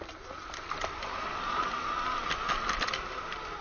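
Bafang Ultra Max 1000 W mid-drive motor on a fat-tire ebike whining under load as it pulls from a standstill up a short, steep hill in first gear, the whine rising slightly and growing louder. A few sharp knocks come through about a second in and again near the end.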